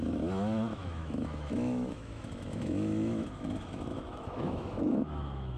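KTM 150 XC-W single-cylinder two-stroke dirt bike engine revving in repeated short throttle bursts, its pitch rising and falling every half second or so while picking over rocky trail; it is quieter and steadier near the end.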